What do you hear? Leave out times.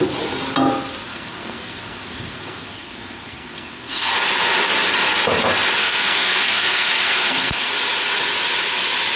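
Sliced onions and whole spices sizzling in hot oil in a stainless steel pot, stirred with a wooden spoon that knocks now and then.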